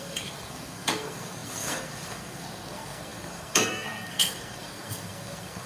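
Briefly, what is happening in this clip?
Sliced onions frying in oil in a metal pot, crackling and popping now and then.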